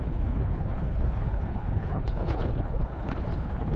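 Wind buffeting the microphone of a moving vehicle, over a steady low rumble of road and engine noise, with a few light ticks about two and three seconds in.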